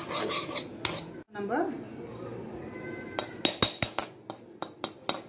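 A metal spoon scraping and clinking against a frying pan (kadai) while stirring a dry ingredient, a run of sharp, irregular clicks. In the second half come quicker taps and scrapes as the contents are scraped out of the pan onto a steel plate.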